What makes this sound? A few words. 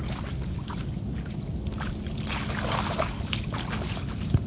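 dog splashing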